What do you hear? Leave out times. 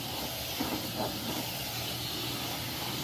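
Hot-water pressure washer jet spraying into a haul truck's engine bay: a steady hiss of water and steam with a low hum running underneath.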